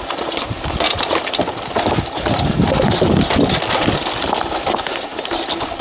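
Mountain bikes rolling over a trail of stone slabs: an irregular clatter of knocks and rattles as tyres drop between the rock slabs and the bikes jolt, busiest and loudest a little past the middle.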